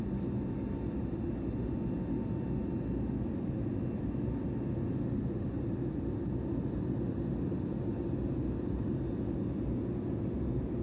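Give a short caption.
Jet airliner cabin noise in flight: a loud, steady rumble of the turbofan engines and airflow, heard from a window seat beside the engine.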